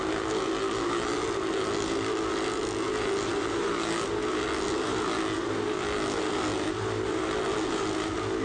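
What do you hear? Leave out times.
Motorcycle engines running together at a steady high pitch, with no let-up, as the riders circle inside a steel-mesh globe of death.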